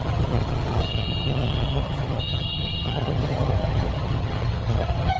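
Road traffic rumbling steadily, with vehicle horns tooting three times: about a second in, around two and a half seconds in, and briefly near the end.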